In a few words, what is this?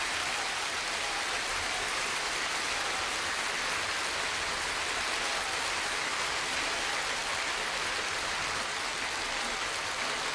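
rain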